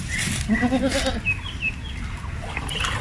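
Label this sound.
goat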